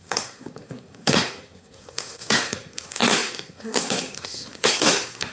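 Packing tape being picked at and ripped from a heavily taped cardboard box, in a series of short, sharp tearing pulls about a second apart.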